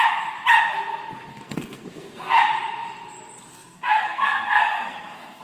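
A dog barking in high-pitched yaps, several bursts about a second or two apart.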